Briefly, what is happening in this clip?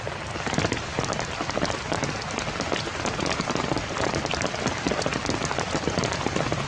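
Steady patter of rain, a dense stream of small drop ticks.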